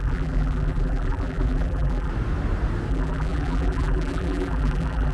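Steady city street traffic: cars passing on a busy road, heard as a continuous low rumble.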